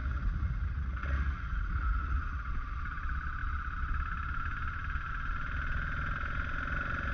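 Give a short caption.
BMW R850GS boxer-twin engine running while the motorcycle is ridden, under a heavy low rumble of wind on the microphone.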